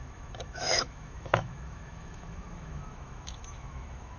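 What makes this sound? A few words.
file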